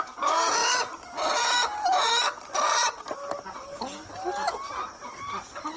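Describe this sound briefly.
Laying hens clucking.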